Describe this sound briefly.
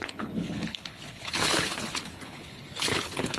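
Irregular sharp knocks, cracking and clinking of concrete or masonry being broken apart, with pieces chinking as they fall, while a cemetery niche tomb is broken open.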